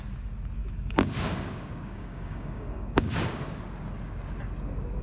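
Two sharp reports from 4-inch, 60 gram canister firework shells, about two seconds apart, each trailing off in a long echo, over a steady low rumble.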